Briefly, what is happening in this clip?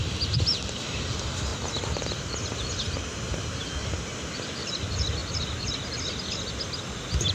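Birds chirping and twittering in short calls scattered throughout, with a couple of quick trills, over a faint steady outdoor background.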